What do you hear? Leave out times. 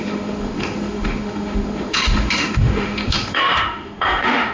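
Eating lobster with the hands: scattered clicks and clinks of shell and cutlery against dishes.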